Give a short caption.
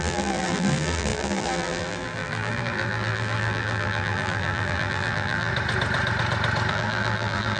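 Honda Dio 50cc two-stroke scooter engine running on a Stihl MS 180 chainsaw carburetor that still needs tuning.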